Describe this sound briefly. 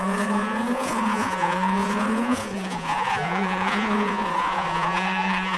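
A drag-racing engine held at high revs.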